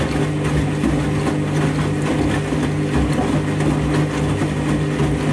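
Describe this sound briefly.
Candy front-loading washing machine tumbling a medium load in its rinse: a steady motor hum with water and suds sloshing and the laundry knocking in the drum.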